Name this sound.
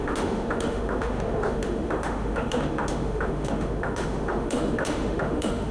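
table tennis ball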